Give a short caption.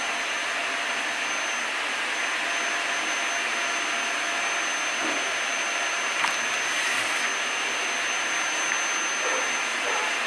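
Steady background hiss with a faint, high steady whistle-like tone running through it, and a few faint single ticks.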